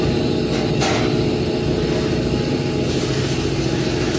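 Steady mechanical hum of a running kitchen appliance fan, with one sharp click about a second in.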